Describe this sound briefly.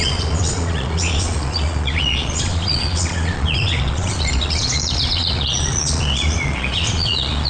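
Several backyard birds singing and chirping in a dense, overlapping chorus of short high calls and trills, with a low, steady hum of town traffic underneath.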